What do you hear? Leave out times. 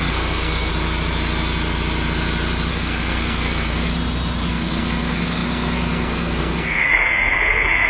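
Wood-Mizer LT15 portable bandsaw mill running on its gasoline engine while the band blade saws a pine cant into boards. The steady engine note steps up and down several times as the load on the blade changes.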